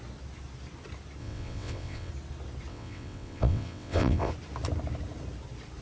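Plastic case of a vintage talking alarm clock being handled: two sharp knocks about two-thirds of the way in, followed by a few small clicks and rattles.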